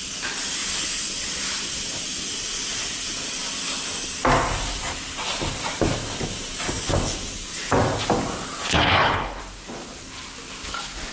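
A run of about seven irregular knocks and bangs, wood-workshop impacts as furniture parts are handled and struck, starting about four seconds in. The last bang is the loudest and rings briefly. A faint steady hiss runs underneath.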